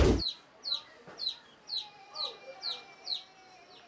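Backyard chickens calling after a fight: a brief loud rush of noise at the start, then a run of about eight short, high chirps, each sliding down in pitch, about two to three a second, with faint lower clucking beneath.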